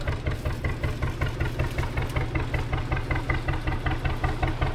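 A narrowboat's diesel engine chugging steadily at low revs, a fast, even beat that runs without a break.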